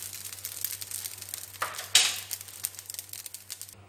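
Spatula and spoon stirring and scraping fried rice in a hot pan, a rapid run of scrapes over a light frying sizzle, with two louder scrapes about two seconds in. The stirring stops shortly before the end.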